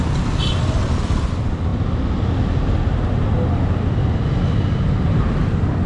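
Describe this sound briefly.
A motorcycle's engine runs steadily with road noise while riding slowly in dense scooter and car traffic.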